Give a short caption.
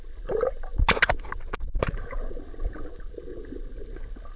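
Underwater water noise picked up by a submerged camera: muffled rushing and gurgling. There are a few sharp knocks.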